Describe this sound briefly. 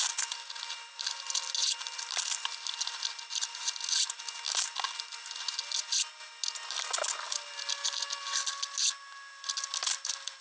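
Paper being ripped and rustled: sheets torn out of a spiral graph-paper notebook and their side strips torn off, in repeated crisp rips and crackles.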